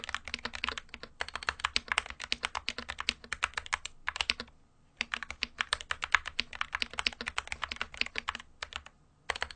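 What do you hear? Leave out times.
GamaKay MK61 mechanical keyboard with spray-lubed Gateron Optical Yellow linear switches being typed on at a steady pace on a desk mat: fast runs of key clacks broken by brief pauses.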